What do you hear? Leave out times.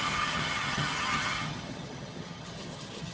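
Kitchen tap water running into a stainless steel sink as a plastic cup is rinsed under it.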